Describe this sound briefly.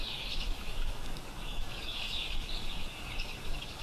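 Wild turkey calling over a steady chorus of chirping songbirds, with a few short distant turkey calls.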